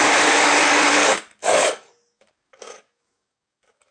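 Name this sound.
power drill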